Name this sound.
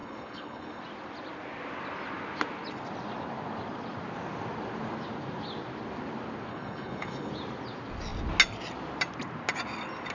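spoon and plate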